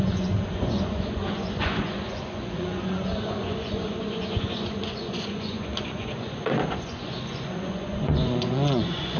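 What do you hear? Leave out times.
A steady low hum throughout.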